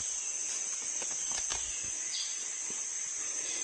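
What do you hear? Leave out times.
Steady high-pitched buzz of forest insects, with footsteps crunching over dry bamboo leaves and twigs.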